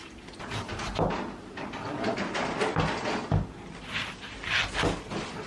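Kitchen prep sounds: four or five separate sharp knocks and clatters with some rustling, including a kitchen knife cutting a peeled onion on a cutting board.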